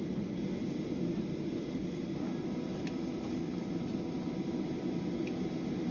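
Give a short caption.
Steady low cabin rumble of a Boeing 737-700 rolling on the ground after landing, with a few faint clicks.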